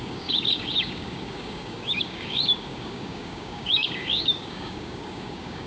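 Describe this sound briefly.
Wild birds calling.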